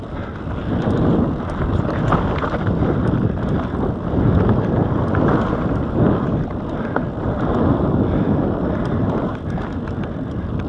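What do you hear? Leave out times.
Mountain bike rolling fast down a dry dirt trail: tyres rumbling and crunching over loose dirt, with rattles and clicks from the bike and wind buffeting the microphone.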